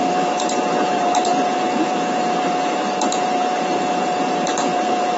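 Computer mouse button clicking: four pairs of quick, faint clicks spread a second or more apart, over a steady faint electrical hum.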